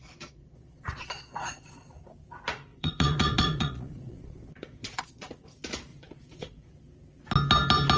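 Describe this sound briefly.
Kitchen food-prep handling sounds: a wooden spoon scooping and scraping thick paste into a glass measuring cup, with scattered knocks and clinks of dishes and two short ringing clinks.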